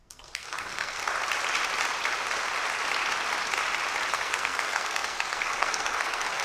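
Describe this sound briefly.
Audience applauding after the orchestra's final note.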